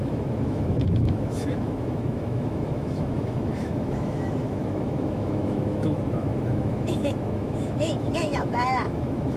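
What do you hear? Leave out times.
Steady road and engine noise inside a moving car's cabin.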